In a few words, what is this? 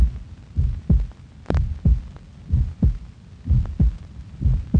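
heartbeat-like pulse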